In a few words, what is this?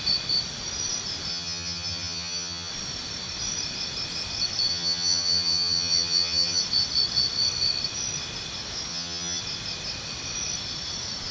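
insects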